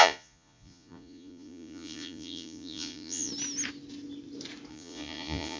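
A goat bleats once near the start, a short falling call. About half a second in, a steady low hum begins and runs on, and a bird gives a brief high whistle partway through.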